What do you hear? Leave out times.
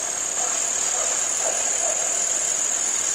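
Steady, high-pitched insect chorus, an unbroken shrill drone with no change in rhythm or pitch.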